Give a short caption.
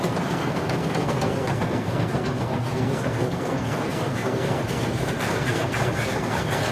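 London Underground train pulling out of the platform, its wheels rumbling and clattering on the rails in the tunnel.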